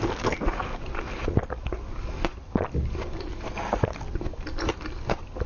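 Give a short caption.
Close-miked eating sounds: a person biting into and chewing soft food.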